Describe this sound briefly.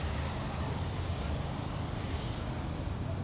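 Road traffic: cars passing on the street beside the walkway, a steady, unbroken rumble that swells a few times as vehicles go by.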